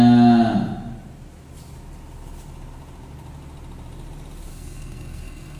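A man's voice holding a long drawn-out chanted note of Quranic recitation, which slides down in pitch and ends about half a second in. After that only a low steady background hum remains.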